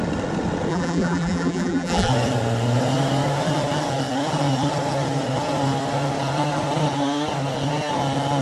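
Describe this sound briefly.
Gasoline chainsaw running under load while cutting into a huge log. Its engine note repeatedly sags and recovers as the chain bites into the wood.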